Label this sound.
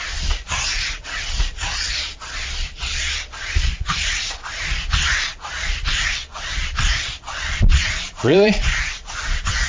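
rubbing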